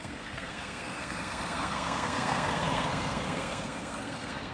Sound effects > Vehicles
A car passing by from distance near insinnöörinkatu 60 road, Hervanta aera. Recorded in November's afternoon with iphone 15 pro max. Road is wet.